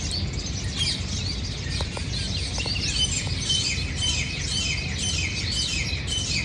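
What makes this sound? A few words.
birds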